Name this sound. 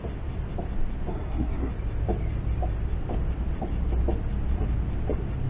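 footsteps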